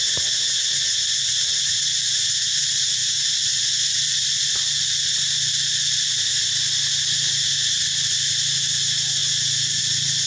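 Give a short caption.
Steady, continuous chorus of insects buzzing high in the trees, unbroken throughout, with a faint low hum underneath.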